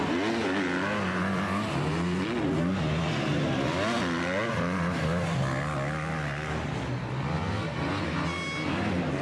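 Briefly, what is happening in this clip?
Engines of several MX2 motocross bikes running and revving together, their pitches rising and falling as the riders blip the throttle.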